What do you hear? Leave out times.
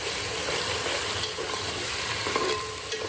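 Garlic paste sizzling in hot oil and fried onions in an aluminium pot as it is stirred in with a metal spatula.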